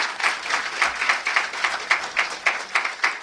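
Audience applauding, the clapping cut off abruptly near the end.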